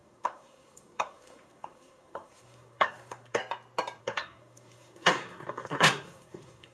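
Diced potatoes tipped from a plate into a stainless steel pan of broth and vegetables, then stirred in with a wooden spoon: a string of sharp knocks and clinks against the pan, the two loudest about five and a half seconds in.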